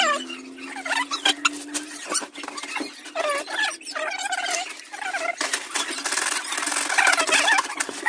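Repeated short, high squeaks of a small animal, each rising and falling in pitch, amid rustling and knocking as cloth bundles are shifted. A steady low hum runs for the first two seconds or so.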